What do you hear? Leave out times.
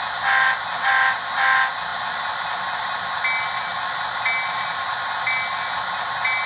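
Bachmann HO-scale SD40-2's DCC sound decoder playing through its small onboard speaker. Over a steady high-pitched idle whine come three short horn blasts, the signal for backing up.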